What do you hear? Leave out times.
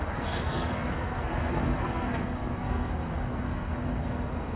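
Alstom X'Trapolis electric train standing still, its onboard equipment running with a steady hum.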